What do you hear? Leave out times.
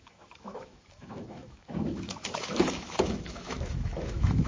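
Water splashing and sloshing as a hooked brook trout is drawn to the boat and scooped into a landing net.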